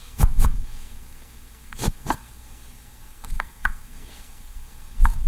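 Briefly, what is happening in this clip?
Close-up crackling, clicking and soft thumps of something rubbing and knocking against a sensitive microphone.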